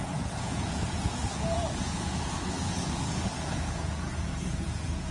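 Steady low rumble and roar of an airport apron, heard from inside a car moving close past a parked wide-body airliner, without a distinct engine whine. A short laugh comes right at the end.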